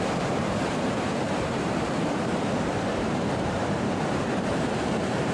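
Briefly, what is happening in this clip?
Caribbean Sea waves breaking on a rocky shore.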